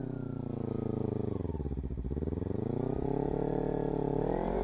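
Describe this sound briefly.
Kawasaki Ninja 300's parallel-twin engine revving hard in a burnout on dirt, the rear tyre spinning.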